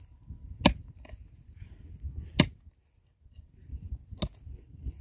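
Sharp knocks or chopping strikes, one roughly every two seconds, over a low uneven rumble.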